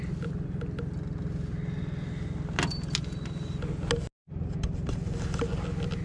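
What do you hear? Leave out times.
A boat's outboard motor running steadily with a low drone.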